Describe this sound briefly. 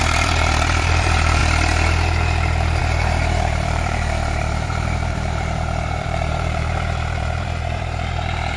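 Eicher tractor's diesel engine running steadily under load while ploughing a muddy, flooded field.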